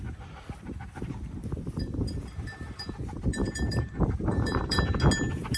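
Small metallic jingling and clinking over rustling handling noise, becoming busier about halfway in.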